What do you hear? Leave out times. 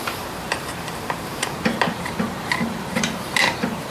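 A screwdriver starting small screws into a Tesla drive unit's inverter board and housing.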